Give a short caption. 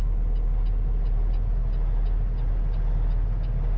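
Semi truck's diesel engine running with a steady low drone and road noise, heard from inside the cab while driving.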